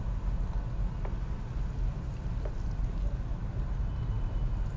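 Prawn pakodas deep-frying in a pan of hot oil, a steady sizzle, with a few light clicks of the spoon against the pan as they are lifted out.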